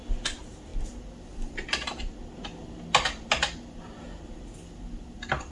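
Computer keyboard being typed on in slow, scattered keystrokes, a few quick clicks at a time with pauses between them.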